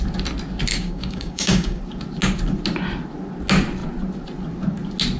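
Plastic twist-on wire nut being screwed by hand onto three twisted black copper wires: irregular small clicks and scrapes of plastic on wire, the sharpest about one and a half and three and a half seconds in.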